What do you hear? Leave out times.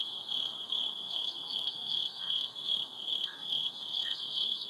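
Crickets chirping: one steady, rapidly pulsing high trill throughout.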